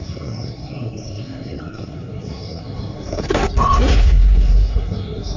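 Birdsong of many short, high chirps over a steady background hiss. About three seconds in, a sudden loud whoosh with a deep boom that fades over the next two seconds.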